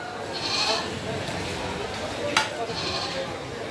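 Heavy meat cleaver chopping goat meat on a wooden log block: one sharp chop about two and a half seconds in and another at the very end. Voices and a bleat-like call are heard under it.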